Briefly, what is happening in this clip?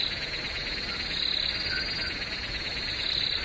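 Night chorus of frogs and crickets.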